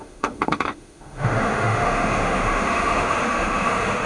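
A few sharp clicks, then about a second and a half in a cordless drill starts and runs steadily, boring a hole down into the van's floor.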